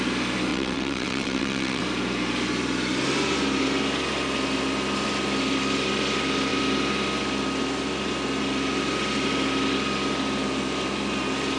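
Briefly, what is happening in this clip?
Kubota B2601 compact tractor's three-cylinder diesel engine running steadily as the tractor drives along.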